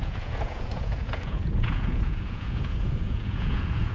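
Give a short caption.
Wind buffeting the microphone of a mountain bike rider on a fast trail descent, a steady low rumble mixed with tyre and trail noise.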